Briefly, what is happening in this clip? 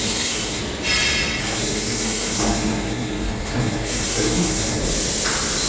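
A bandsaw's motorized slat conveyor and hydraulic pusher unloading system running: a steady hissing rush of machinery, broken by several sudden metallic clunks.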